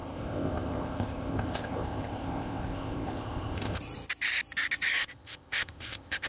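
Compressed air from a blow nozzle clearing packed dirt dauber nest out of a car horn. A low rumble builds for about four seconds, then a quick string of short air blasts begins about four seconds in.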